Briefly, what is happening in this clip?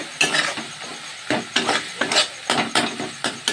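Spatula scraping and knocking against a metal pot, stirring thick masala paste as it fries.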